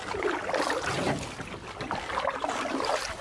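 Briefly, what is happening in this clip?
Canoe paddle strokes in the water.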